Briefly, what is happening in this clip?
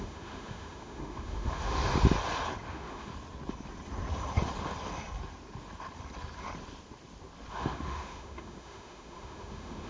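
Skis carving and scraping on a groomed piste.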